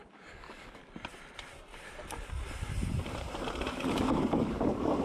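Mountain bike rolling downhill over dirt and a rock garden: tyres on rock and the bike rattling, with scattered sharp knocks, growing steadily louder as it picks up speed.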